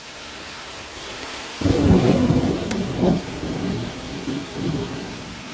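Thunderstorm: a steady hiss of rain, with a rumble of thunder breaking about two seconds in and rolling in several swells for about three seconds.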